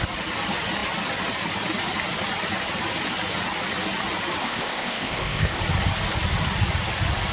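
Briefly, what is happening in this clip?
Wind blowing on the microphone: a steady rushing hiss.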